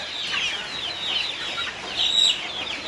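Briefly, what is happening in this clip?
Chickens calling.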